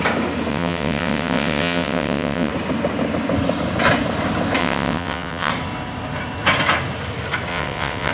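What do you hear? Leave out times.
Doosan hydraulic excavators running.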